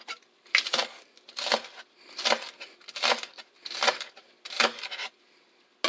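Kitchen knife chopping leek stalks on a wooden cutting board: about seven short bursts of chops, a little under a second apart.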